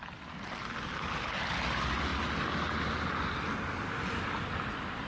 Soundscapes > Urban
Car passing Recording 30
Cars, Road, Transport